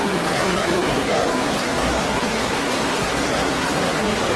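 Steady splashing of several swimmers swimming front crawl in an indoor pool hall.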